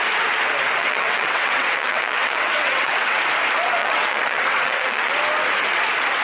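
Crowd applauding steadily, with faint voices calling out in it.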